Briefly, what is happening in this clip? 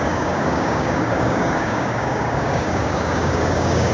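Steady city road traffic, cars passing continuously.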